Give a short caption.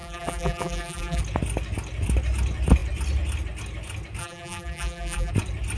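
Several vintage 1960s–70s mechanical table and alarm clocks ticking at once, out of step with one another.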